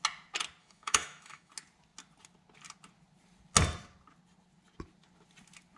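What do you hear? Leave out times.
Hand tools clicking and clinking against metal as the power steering hose fittings on the pump are tightened, in short irregular runs.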